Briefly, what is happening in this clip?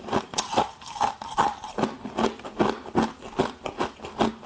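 Freezer frost being bitten and chewed.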